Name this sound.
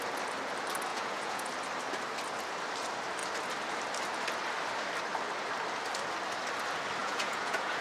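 rain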